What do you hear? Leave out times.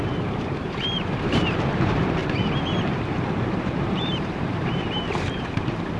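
Eurasian oystercatchers calling in flight: a string of short, piping calls from the flock, over a steady rush of wind and choppy sea.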